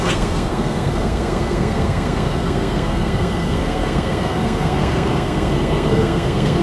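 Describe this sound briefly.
Stockholm metro train pulling away from the platform, heard from inside the passenger car: a steady running rumble with thin steady whines and a faint whine that rises as the train picks up speed.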